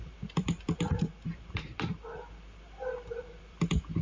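Computer keyboard and mouse clicking in irregular taps, singly and in quick clusters, as a command is typed and points are clicked on screen.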